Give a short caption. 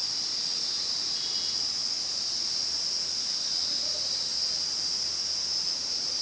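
Steady outdoor ambience: an even rushing noise with a continuous high-pitched hiss over it, unchanging throughout.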